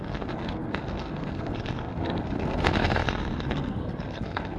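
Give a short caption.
Wind buffeting the microphone of a camera riding along on a moving bicycle, over a steady rush of road noise.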